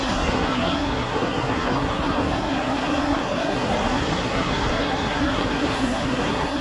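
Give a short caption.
Double-stack intermodal freight cars rolling past at speed.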